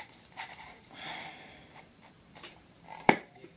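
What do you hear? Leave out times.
A person breathing close to the microphone in short puffs.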